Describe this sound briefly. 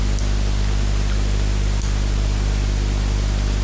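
Steady low electrical hum from the recording setup.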